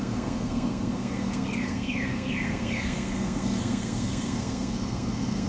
Soundscapes > Urban
AMBSubn-Summer Morning Birdsong in Neighborhood Cul de sac, Nearby pool pump, AC hum, train noise QCF Trussville Alabama Zoom H1n
Early summer morning in a wooded neighborhood in Central Alabama. AC Hum, Pool Pump, automated pool cleaner, distant train yard noise.
summer, Train